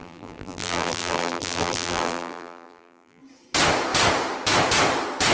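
Pistol shots fired in a quick string, about four at roughly half-second spacing, then after a pause of about a second and a half another six or so. Each shot rings with a short echo under the range's roof.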